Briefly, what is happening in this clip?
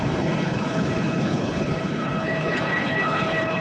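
Jet airliner engines running.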